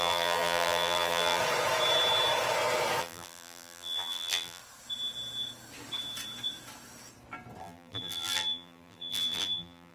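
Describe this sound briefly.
Bernzomatic TS8000 blowtorch flame hissing loudly and steadily.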